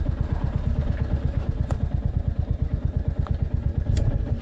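Royal Enfield Hunter 350's single-cylinder engine running at low revs, an even, rapid thumping of about ten beats a second, with a few light clicks. The thumping eases off near the end.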